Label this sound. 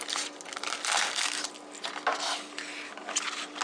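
blender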